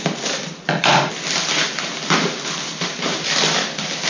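Black plastic parcel wrapping crinkling and tearing as it is cut with scissors and pulled open by hand, with a sharp tear about a second in.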